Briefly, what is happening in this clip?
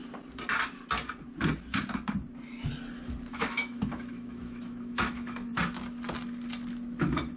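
Irregular clicks and knocks from a carpet power stretcher being set and worked, and from carpet being pressed onto tack strip, over a steady low hum.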